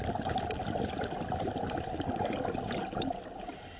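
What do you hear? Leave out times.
A scuba diver breathing through a regulator underwater, heard through the camera's housing.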